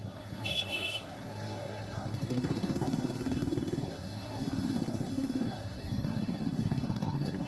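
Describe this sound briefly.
JCB backhoe loader's diesel engine running and revving in steps as the arm works, over crowd chatter.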